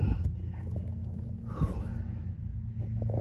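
A few faint clicks and handling noises as the oxygen sensor's wiring connector is worked loose by hand, over a steady low hum. One click comes about half a second in, one near the middle, and two close together near the end.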